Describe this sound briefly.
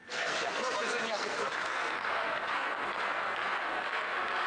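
Large hall of people applauding and cheering a passed vote.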